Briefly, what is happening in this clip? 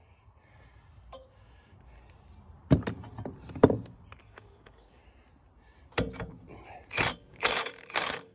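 Socket ratchet wrench clicking in a quick run of about nine back-and-forth strokes, spinning off a loosened nut on the engine's cylinder head. A couple of sharp metal knocks come before the run and a single one after it.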